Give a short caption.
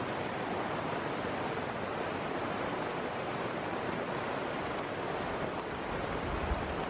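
Heavy rain pouring onto dense rainforest foliage of bamboo and banana leaves, a steady, dense hiss.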